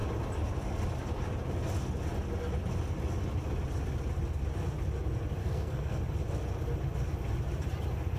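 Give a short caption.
Train rolling along rail track: a loud, steady low rumble with scattered clicks and rattles from the wheels and car.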